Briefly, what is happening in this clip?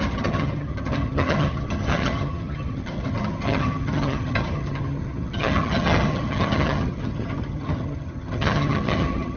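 Diesel engine of a scrap-yard material handler running steadily while its grapple crushes and tears into the body of an armored truck.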